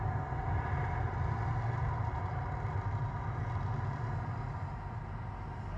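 Loud, deep, steady rumble from an artificial volcano show's effects and sound system, with a few sustained tones above it, slowly easing off toward the end as the fire effects die down.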